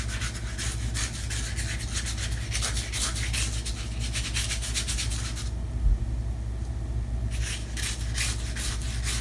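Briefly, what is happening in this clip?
Paintbrush scrubbing acrylic paint onto canvas in quick back-and-forth strokes, in three spells with short pauses between.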